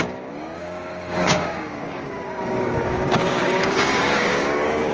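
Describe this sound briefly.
An engine running steadily, its pitch wavering slightly.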